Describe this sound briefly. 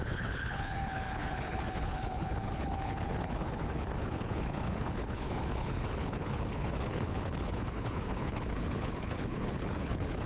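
Go-kart engine running hard on track amid heavy wind and road noise.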